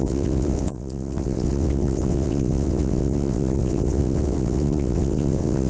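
Battered chicken pieces deep-frying in hot oil: a steady bubbling sizzle with many small crackles. This is the second fry that turns the pieces golden brown.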